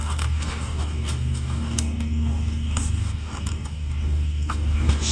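Fingers pressing and rubbing a clear plastic window insert into place inside a 1:18 diecast model car's metal body shell: faint scratching with scattered small clicks and a sharper click near the end, over a steady low hum.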